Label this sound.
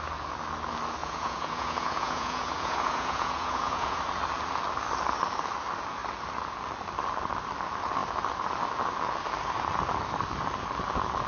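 rain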